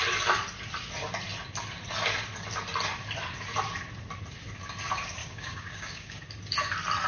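Water poured from a jug through a plastic funnel into a radiator's filler neck, trickling and splashing faintly as the radiator fills.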